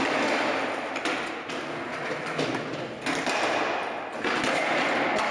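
Skateboard wheels rolling on a concrete floor, a steady rushing noise, broken several times by sharp knocks of the board's tail popping and the deck slapping down.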